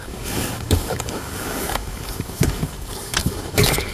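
Light knocks and clicks as the car's rear seat lower cushion and a cordless tool are handled, with a few separate taps and a sharper knock near the end.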